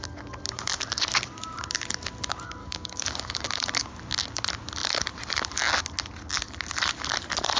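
Foil wrapper of a Pokémon card booster pack crinkling as it is squeezed and bent in the fingers, a run of sharp, irregular crackles.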